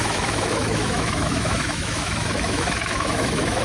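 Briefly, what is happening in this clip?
Helicopter hovering low overhead: dense, steady rotor and engine noise with a heavy low rumble.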